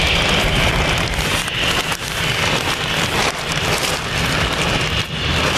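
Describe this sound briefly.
Heavy rain falling steadily, a dense hiss of drops with a low rumble underneath.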